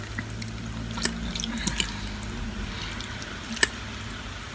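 Close-miked eating sounds: chewing and a fork clicking and scraping on a plate, with one sharp clink a little before the end, over a low steady hum.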